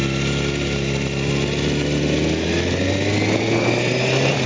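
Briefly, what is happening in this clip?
Kawasaki Ninja ZX-6R inline-four engine under way, pulling from low revs with its pitch rising steadily.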